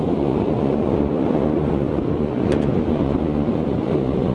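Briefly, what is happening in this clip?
Wind buffeting the microphone over the steady wash of surf breaking on the beach.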